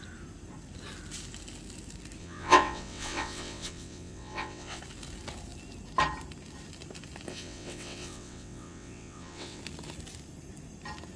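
Portable butane camp stove burner hissing steadily while food held in metal tongs over the flame sizzles and flares up. Two sharp clicks stand out, about two and a half seconds in and again about six seconds in.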